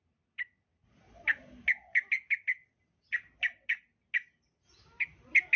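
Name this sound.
bulbul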